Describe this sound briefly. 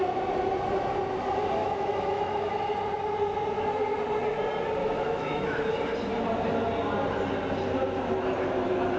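Electric train motor whine: several tones that climb slowly and steadily in pitch as the train picks up speed.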